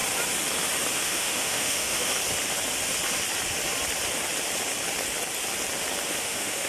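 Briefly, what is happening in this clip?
Heavy rain falling steadily, with rainwater running across and along a paved road.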